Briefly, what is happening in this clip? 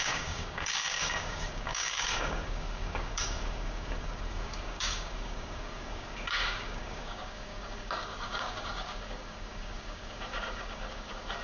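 Bicycle bottom bracket cups being threaded and tightened into the frame: metal parts scraping and turning.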